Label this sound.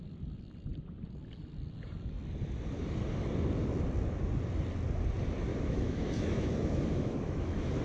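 ocean waves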